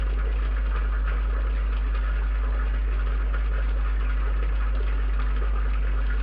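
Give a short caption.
A steady low electrical hum with a hiss over it, unchanging throughout. This is the noise floor of a night-vision security camera's microphone.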